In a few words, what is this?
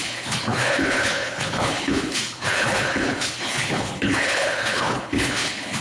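breathing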